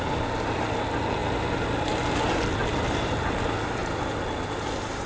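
Motorcycle running at low speed over wet cobblestones in heavy rain: a steady low engine note under a hiss of tyres and rain, fading out near the end.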